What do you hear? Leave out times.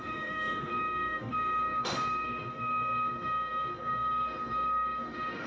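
A container-handling reach stacker's diesel engine runs steadily, with a few sharp metal clanks as its spreader comes off the container on the truck.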